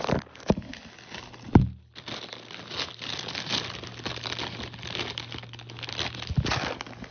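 Metallized plastic chip bag crinkling and being pulled open, a dense crackle with a few sharp knocks.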